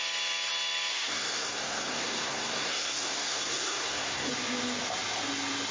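Warco Super Mini Lathe's brushless motor running with a steady whine, which stops abruptly about one and a half seconds in. A steady hiss with a few small clicks follows.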